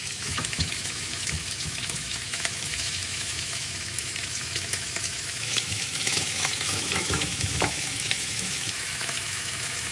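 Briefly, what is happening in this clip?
Smoked duck slices sizzling as they fry in their own rendered fat in a nonstick pan, with small scrapes and clicks from chopsticks and a silicone spatula stirring them.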